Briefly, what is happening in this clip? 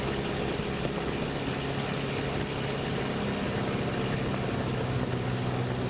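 Light aircraft's propeller engine heard from inside the cabin, running steadily with a constant rush of air noise.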